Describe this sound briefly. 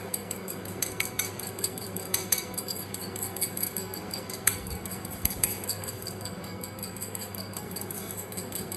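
Fork beating a vinaigrette in a glass bowl, its tines clicking rapidly against the glass as the raspberry vinegar, salt and oil are emulsified.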